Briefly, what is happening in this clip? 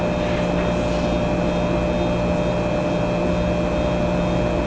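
Room tone: a steady electrical hum holding a few constant tones, over a faint even hiss.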